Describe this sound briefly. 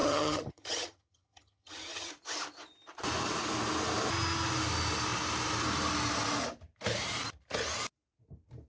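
Short sharp knocks of wooden parts being handled.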